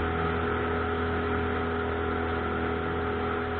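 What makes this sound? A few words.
outboard motor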